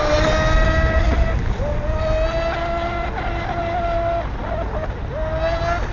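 Electric RC racing boat's brushless motor and propeller running at speed: a steady high whine that dips briefly in pitch about four times, over the rush of spray and wind.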